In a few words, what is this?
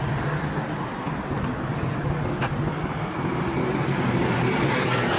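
vehicle engine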